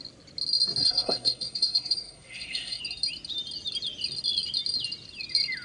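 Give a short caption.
Crickets trilling in a steady high-pitched chirr that drops out now and then, with birds singing short falling whistled phrases over it.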